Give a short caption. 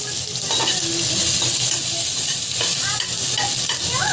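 Sliced onions and whole spices sizzling in hot oil in an aluminium pot, stirred with a perforated metal spatula that scrapes and clicks against the pot now and then.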